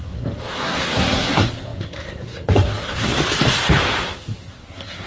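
Van doors being handled: rushing slides and three sharp metal clunks, spaced about a second apart.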